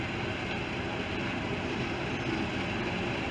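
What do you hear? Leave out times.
Diesel locomotive's engine running as it approaches slowly hauling coaches, growing gradually louder, with a steady hum.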